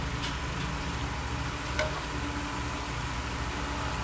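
A steady low mechanical hum, like a motor or engine running, with one light click about two seconds in.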